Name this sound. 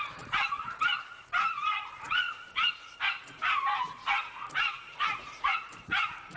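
dog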